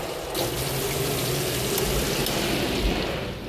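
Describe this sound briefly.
Automatic car wash heard from inside the car: water spray and a spinning foam brush swishing against the body and glass, with the wash machinery running.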